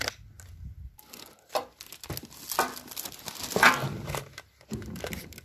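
Plastic bags and bubble wrap crinkling and rustling in irregular bursts as wrapped parts are handled, the loudest crackle about three and a half seconds in.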